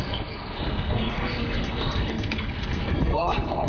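Wind buffeting the microphone over the rumble of knobby mountain-bike tyres rolling on asphalt while riding an e-bike. A brief voice sound comes near the end.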